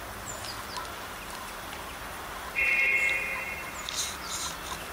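Cats crunching dry kibble, heard as faint scattered clicks over a quiet background, with a brief high-pitched call about two and a half seconds in.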